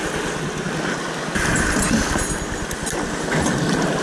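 Fishing reel being cranked to bring in a hooked fish: a faint high whir with a few light clicks, over a steady hiss of wind and water.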